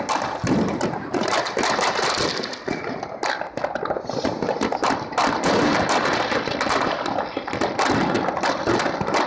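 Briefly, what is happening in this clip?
New Year's Eve fireworks and firecrackers going off all around in a dense, unbroken barrage of bangs and crackling.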